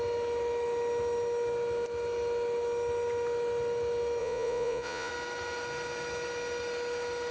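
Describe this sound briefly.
A steady droning tone with a higher overtone runs unbroken throughout.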